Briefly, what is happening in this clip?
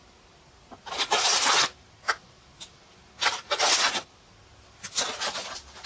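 Dry white powder shaken from a container onto a rusty steel blade, in several short hissing bursts of grains pattering onto the metal and the plastic tub, with brief pauses between shakes.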